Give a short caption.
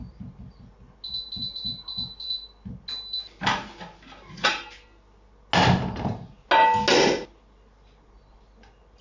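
Kitchen handling sounds with no speech.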